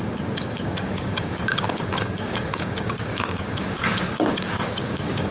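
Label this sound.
ticking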